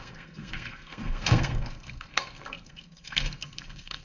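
Cooked chicken in its gravy being scooped and moved into a cooking pot: wet, liquid sounds with irregular spoon-and-pot clatter.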